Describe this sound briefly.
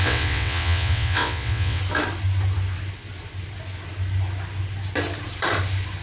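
Metal spatula stirring and scraping chopped food frying in a little liquid in a steel wok.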